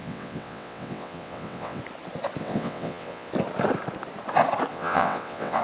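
Hoofbeats of a cantering horse on a soft arena surface, faint at first and growing louder from about three and a half seconds in as the horse comes close.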